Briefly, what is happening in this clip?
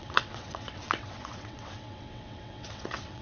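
Plastic packaging crinkling and rustling as hands rummage through an emptying package, with scattered light clicks and handling knocks.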